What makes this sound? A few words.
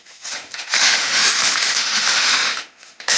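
coins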